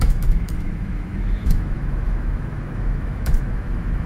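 Computer keyboard being typed on: a handful of separate keystrokes, spread unevenly over a few seconds, with the sharpest one about three and a half seconds in.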